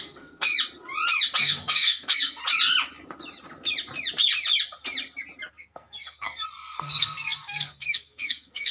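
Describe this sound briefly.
Rose-ringed parakeets squawking: loud bursts of harsh, rapidly repeated calls from several birds at once, with brief pauses between the bursts.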